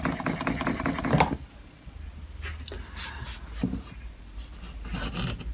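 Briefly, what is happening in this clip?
Stuart Turner 10H model mill engine running on compressed air: a rapid, even chuffing of air exhausting with each stroke.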